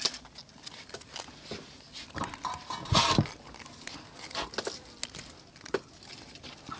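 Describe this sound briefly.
Scattered small clicks, ticks and rustles of hands handling raw chicken and tying it to a split bamboo skewer with thin string.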